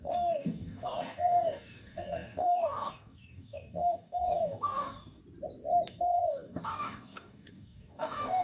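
Spotted doves cooing over and over in short repeated notes, with a brief lull about two thirds of the way through. Small birds chirp faintly behind them.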